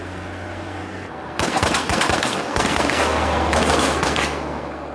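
A car engine hums steadily. About one and a half seconds in, a long burst of rapid automatic gunfire breaks out, dense cracks running for about three seconds over the engine sound.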